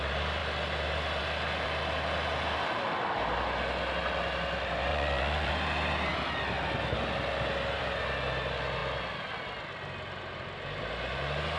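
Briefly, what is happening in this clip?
Komatsu GD705A motor grader's diesel engine running as it grades with its blade down.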